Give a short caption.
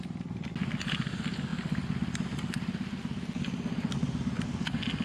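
Small wooden boat's engine running steadily at an even pace.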